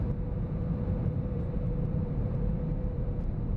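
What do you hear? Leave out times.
Cabin noise inside an Airbus A320-200 on final approach: a steady rush of airflow and hum from the turbofan engines.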